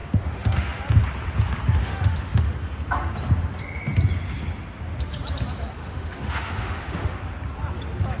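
Basketball being dribbled and bounced on a hardwood gym floor, irregular thumps a few times a second, with short high sneaker squeaks and players' voices calling across a large echoing gym.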